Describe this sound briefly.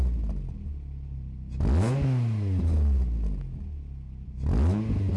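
1993 Renault Clio Williams' 2.0-litre 16-valve four-cylinder engine idling through a decatted Mongoose full exhaust and being blipped.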